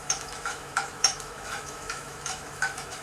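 Garlic sizzling in hot oil in a frying pan while a metal spoon stirs it, scraping and clicking against the pan at irregular moments. A low steady hum runs underneath.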